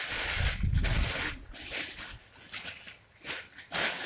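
Rustling and handling noise as clothing is picked up and moved about, with a low bump about a second in.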